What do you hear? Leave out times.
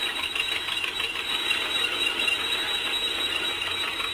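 1947 John Deere D's two-cylinder engine, converted to run on LP gas, popping steadily under load while belted to a threshing machine, mixed with the thresher's continuous clatter.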